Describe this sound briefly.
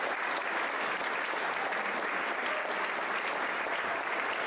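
A large audience applauding steadily.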